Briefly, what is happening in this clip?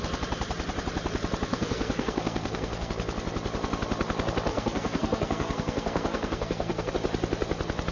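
Helicopter rotor sound, a track laid on by the broadcaster: a steady, rapid blade chop over a low engine drone, unchanging throughout.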